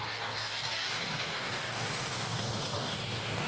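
Jet airliner's engines running: a steady rushing noise with a faint high whine.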